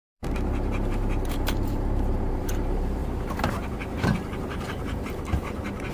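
A dog panting over a steady low rumble, with a few sharp clicks about three and a half, four and a half and five and a half seconds in. The sound cuts in abruptly about half a second in, after dead silence.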